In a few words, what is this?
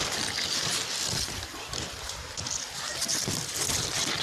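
leaves rustling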